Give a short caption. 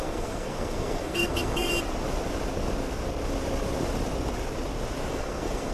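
Wind rushing over the microphone of a Royal Enfield Himalayan 450 ridden at highway speed.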